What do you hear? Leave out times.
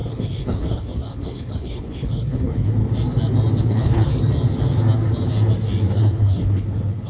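Running noise inside a JR West 223 series 2000-subseries trailer car (SaHa 223-2096): a loud, steady rumble of wheels on rail as the train slows toward a station stop.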